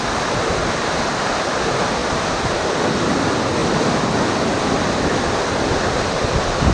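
Whitewater rapids rushing steadily over a rocky drop on a canoe slalom course, with a brief low thump near the end.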